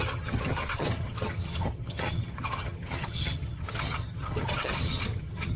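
Handling noise as the camera is moved about: scattered clicks, scrapes and rustles over a steady low rumble, with two sharper clicks, about half a second in and about four and a half seconds in.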